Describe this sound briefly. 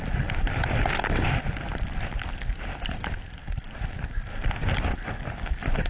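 Skis running and scraping through snow in a series of turns, with wind buffeting the action camera's microphone.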